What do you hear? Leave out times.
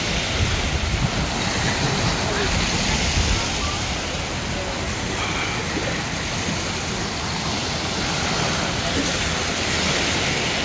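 Small sea waves washing onto a sandy beach, with wind buffeting the microphone.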